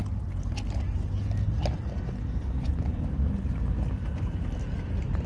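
A group of cats eating wet food off a concrete slab, with faint scattered clicks of chewing over a low, steady outdoor rumble.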